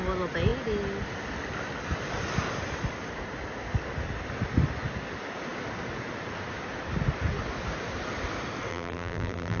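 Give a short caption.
Small waves washing up onto a sandy beach, a steady surf wash, with wind gusting on the microphone in irregular low rumbles.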